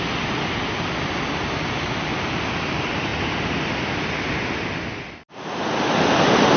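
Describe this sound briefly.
Steady rush of falling and running water from a small waterfall over a weir.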